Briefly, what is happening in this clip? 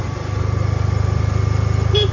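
Motorcycle engine running steadily as it rides along a road.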